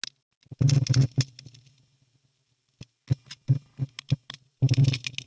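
Screwdriver clicks and light knocks while undoing the small screws of a laptop's 2.5-inch drive bay. They come in short clusters about a second in and again around five seconds in, with a few single clicks between.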